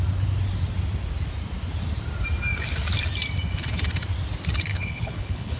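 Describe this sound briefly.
Tufted titmouse bathing in a shallow birdbath.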